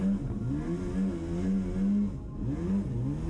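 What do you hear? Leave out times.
Jet ski engine revving hard.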